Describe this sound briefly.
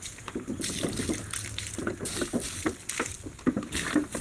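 A milky fire-retardant liquid pours from a plastic bottle and splashes onto burning petrol-soaked wood and the earth around it, with irregular spatters.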